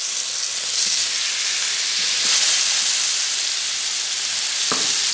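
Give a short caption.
Tikka-marinated chicken leg pieces sizzling steadily in hot oil on a flat nonstick tawa.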